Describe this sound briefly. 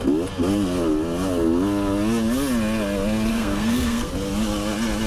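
Husqvarna two-stroke motocross bike ridden hard, its engine revving up and dropping back over and over through gear changes and corners.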